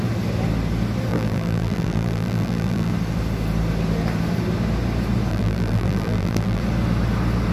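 A steady low hum with a constant low tone.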